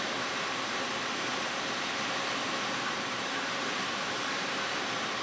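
Steady machine hum and hiss with a few faint steady tones from a running sinker EDM machine, with no sparking heard.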